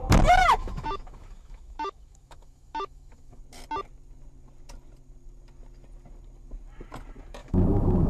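A vehicle horn blaring loudly and dropping in pitch as the vehicle sweeps past, heard from inside a car. Then a low engine hum with faint ticks about once a second, and near the end a louder rumble of engine and road noise cuts in.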